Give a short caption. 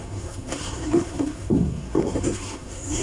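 Soft rubbing and scattered light knocks as a thin sheet of cannoli dough is handled at a hand-cranked pasta machine and laid out on a floured wooden board.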